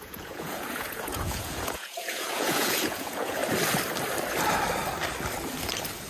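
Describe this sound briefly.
Shallow river water rushing and splashing around legs wading through the current.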